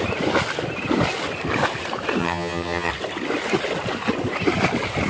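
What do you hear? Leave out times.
Legs wading through shallow water: repeated irregular splashing and sloshing with each stride.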